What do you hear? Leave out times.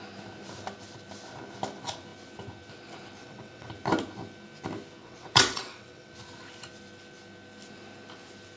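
Small plastic Kinder Surprise toy parts being handled and pressed together, giving a handful of sharp clicks and snaps between quieter ticks and rustles.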